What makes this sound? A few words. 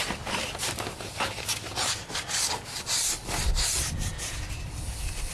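sponge wiping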